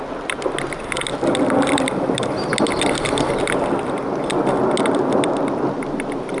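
Thunderstorm wind and heavy rain rushing steadily, with many sharp ticks of raindrops striking close to the microphone.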